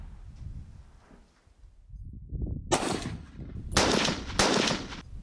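Three gunshots from a long gun: one about three seconds in, then two more a second later, half a second apart.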